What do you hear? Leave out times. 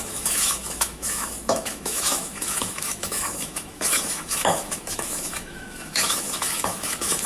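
Metal spoon stirring and scraping in a stainless-steel bowl, clinking against its sides, mixing egg into rice flour, cornflour and spice powders for a fish-fry batter. A few separate clinks come first.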